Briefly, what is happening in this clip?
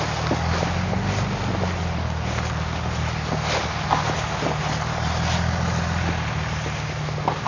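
An engine running steadily at a low hum.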